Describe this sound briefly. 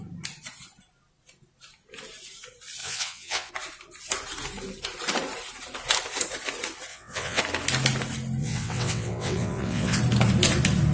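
Sheet of paper rustling and crinkling as hands fold and crease it into an origami flapping bird, with many small crackles and taps against the tabletop.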